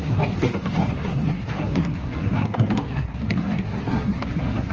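Swan pedal boat under way: its paddle wheel churns the water with a steady low rumble, dotted with many small splashy clicks.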